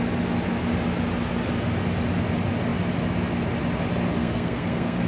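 Tempstar central air-conditioner condenser unit running: the top-mounted fan rushing air through the coil, with a steady low hum underneath.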